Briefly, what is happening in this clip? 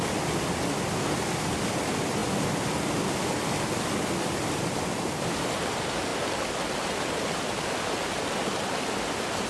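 Rushing white water of a mountain stream and waterfall pouring over rocks, a steady rush with no other sound.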